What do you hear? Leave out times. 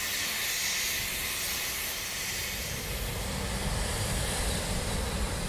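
C2 class narrow-gauge steam locomotive standing with steam hissing steadily from around its cylinders.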